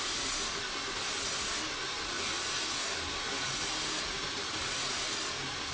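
Handheld hair dryer blowing steadily, its hiss brightening and fading about once a second.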